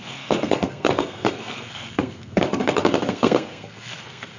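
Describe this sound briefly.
Fireworks display going off: many sharp bangs from aerial shells and cakes, coming irregularly and often in quick runs of several.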